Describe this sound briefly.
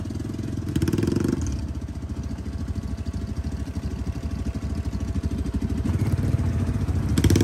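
The engine of a side-by-side off-road vehicle (UTV) running as it drives along a rough gravel track, with rattling and clatter from the ride.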